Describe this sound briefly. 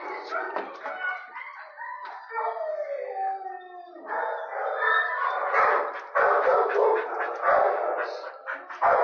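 Shelter dogs barking and howling in the kennels, many calls overlapping.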